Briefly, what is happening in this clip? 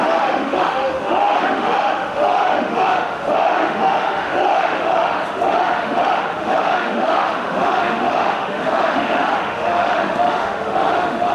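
A large crowd shouting, many voices at once without a break.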